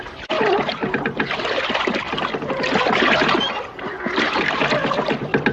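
Water pouring and splashing from the clay pots of a donkey-driven noria (wooden water wheel), with irregular knocks running through it.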